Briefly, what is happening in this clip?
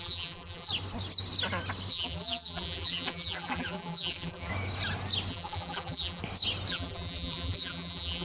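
Australasian crested grebe chicks calling.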